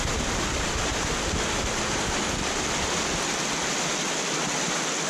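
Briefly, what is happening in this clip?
Runoff water rushing steadily down a rocky hillside channel.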